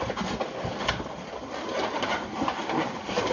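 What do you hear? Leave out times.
Latex 350 modelling balloons squeaking and rubbing against each other and the hands as the back legs are twisted and locked into place, in short irregular squeaks and rubs.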